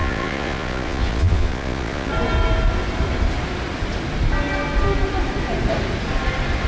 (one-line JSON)
{"title": "malo (vi) - domus artium, dicembre", "date": "2008-12-15 21:24:00", "latitude": "45.66", "longitude": "11.40", "altitude": "121", "timezone": "Europe/Berlin"}